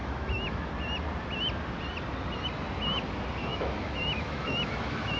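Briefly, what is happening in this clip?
Canada goose goslings peeping.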